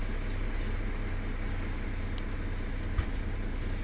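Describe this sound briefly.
Mercedes-Benz Citaro city bus's diesel engine running at a standstill.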